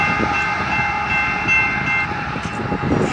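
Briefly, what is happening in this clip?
BNSF grain train of covered hopper cars rolling past a grade crossing: a steady rumble and clatter of wheels on rail.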